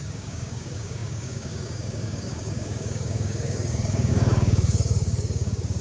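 A motor engine running with a low, pulsing throb, growing louder to a peak a little past halfway and then easing off a little.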